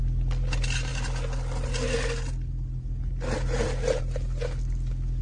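Crushed-stone coarse aggregate (20 mm) poured from a metal scoop into a metal density bucket, the stones clattering and clinking against the metal and each other in two spells, with a steady low hum underneath.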